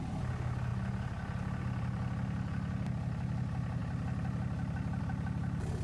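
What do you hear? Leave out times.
Ram dually pickup truck's engine running and pulling, its pitch shifting in steps as it works.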